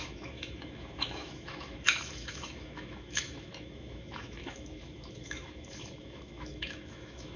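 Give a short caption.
Close-miked chewing and wet mouth sounds of a person eating a burrito bowl, with scattered sharp clicks and taps of a fork scooping against the bowl.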